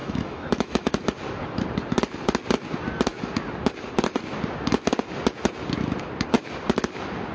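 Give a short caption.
Fireworks display.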